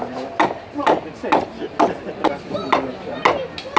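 Shipwright's adze chopping into a wooden plank in steady, even strokes, about two a second, dubbing the surface by taking off thin slivers of wood.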